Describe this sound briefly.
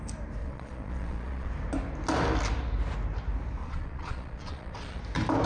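Curved grooming shears snipping the hair from between a dog's paw pads: many quick, irregular snips.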